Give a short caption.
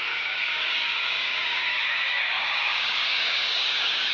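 Pickup truck doing donuts, its rear tires screeching in a continuous wheelspin over the engine held at high revs.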